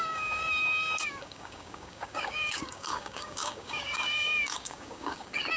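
A cat meowing repeatedly: one long, drawn-out meow at the start, then several shorter meows later on. Between them come the short clicks and smacks of a person chewing food.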